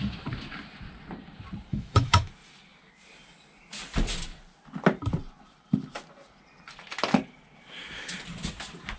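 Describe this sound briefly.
Irregular knocks, clicks and rustling from hands working rubber and blue silicone hoses and a pair of pliers against a motorcycle's frame.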